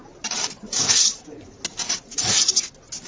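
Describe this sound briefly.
Handfuls of gravel chips dropped and spread by hand into a dry glass aquarium.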